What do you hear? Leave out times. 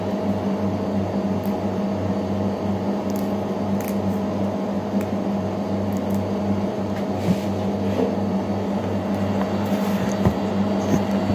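Steady electrical appliance hum, with a few faint clicks and rustles from hands stripping moringa (malunggay) leaves off their stems.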